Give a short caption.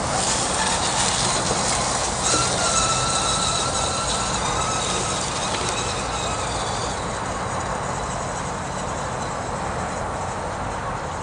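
Axial Honcho RC crawler's 35-turn brushed electric motor and drivetrain whining as the truck climbs away over dry leaves and twigs, with the tyres crunching and rustling through the litter.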